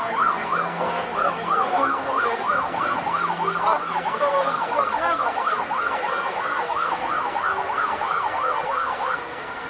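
Escort siren sounding a fast yelp, its pitch sweeping up and down about three times a second, cutting off shortly before the end.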